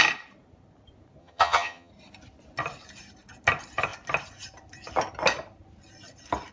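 Metal fork scraping and tapping against a ceramic plate in quick repeated strokes as it mixes raisins into mashed banana. A single sharp clink just after the start is the loudest sound.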